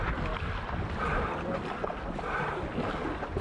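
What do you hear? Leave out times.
Paddle blades splashing into the lake in a steady stroke rhythm as a racing paddle boat moves at race pace, with wind rumbling on the microphone throughout.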